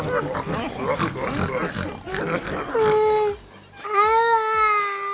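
A young boy crying loudly, with two long drawn-out wails, one just past the middle and one near the end, each held on a steady pitch. Jumbled voices come before them.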